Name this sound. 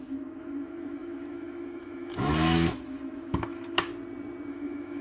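desoldering pump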